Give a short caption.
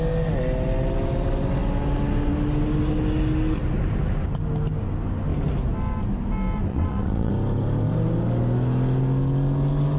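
BMW F80 M3 Competition's twin-turbo 3.0-litre inline-six, tuned with a Bootmod3 Stage 1 map, accelerating hard in several pulls. The engine note rises, drops at each upshift and climbs again.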